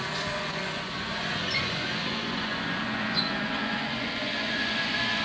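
Small tractor's engine running steadily, with a few faint ticks and rattles.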